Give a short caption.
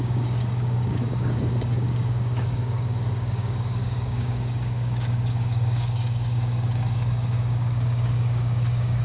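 Timberwolf TW 230VTR tracked wood chipper's engine running at a steady speed with a constant low hum.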